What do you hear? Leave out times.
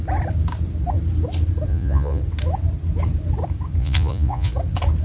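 Natal spurfowl pecking and feeding at a plastic-bottle feeder.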